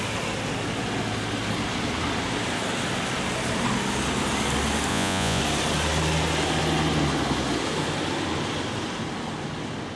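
Road traffic with a van driving past close by: engine and tyre noise that builds to a peak a little past the middle, then fades as it moves off.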